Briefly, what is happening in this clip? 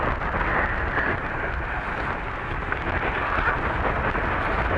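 Wind buffeting the microphone, a steady rushing noise.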